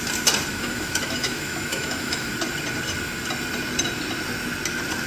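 Wire whisk stirring crêpe batter in a glass bowl, its wires hitting the glass in light, irregular ticks.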